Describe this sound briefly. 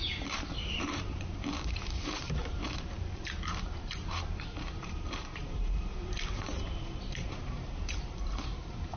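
A person biting into a crisp chip and chewing it, with many sharp crunches that thin out later on.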